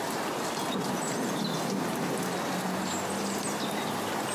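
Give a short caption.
Steady hiss of rain with scattered drips.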